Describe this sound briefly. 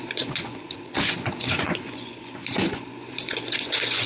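Plastic packaging being handled: a few sharp clicks and taps.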